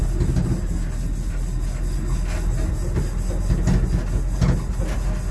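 1958 Chevrolet ton-and-a-half truck's straight-six engine running steadily as the truck drives slowly, heard from inside the cab, with a few short knocks mixed in.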